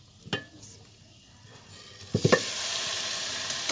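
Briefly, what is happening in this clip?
Chopped onions sizzling loudly as they fry in hot oil in a kadai, in two spells.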